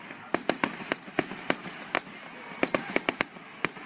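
Aerial fireworks going off in a rapid, irregular series of sharp bangs and pops, several a second.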